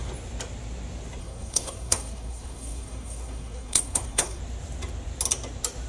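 Sharp, irregular metal clicks of a wrench being fitted to and turning the upper mounting nut of a Toyota Hiace front shock absorber, over a steady low hum.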